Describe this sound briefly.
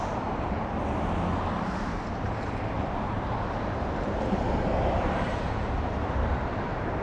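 Road traffic passing on a busy street, steady and continuous.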